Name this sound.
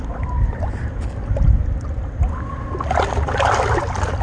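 fish splashing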